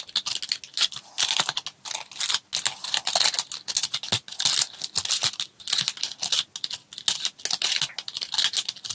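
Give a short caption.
Scissors snipping through a thin plastic bottle to cut it into petal strips: runs of short, crisp cuts with crackling of the plastic, coming in quick clusters separated by brief pauses.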